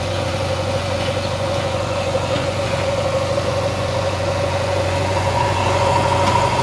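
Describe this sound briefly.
JCB 3DX backhoe loader's diesel engine running under load as the machine pushes soil with its front bucket; the engine note holds steady.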